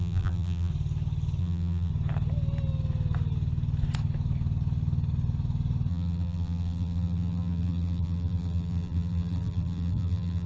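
Engine of a wooden outrigger motorboat (bangka) running steadily underway, a loud, even low drone that doesn't let up.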